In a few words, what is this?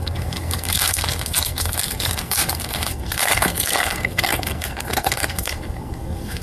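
card pack wrapper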